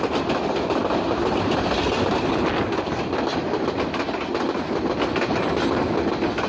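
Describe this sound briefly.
Bangladesh Railway passenger express passing close by: the diesel locomotive's low engine hum as it approaches.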